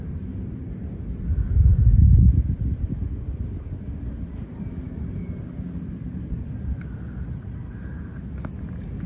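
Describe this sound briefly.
Steady pre-dawn chorus of crickets and other insects, a fine high pulsing trill.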